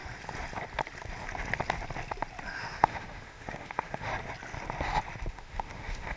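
Shallow, fast river water splashing and rippling close by, with many short, sharp splashes and knocks scattered through it.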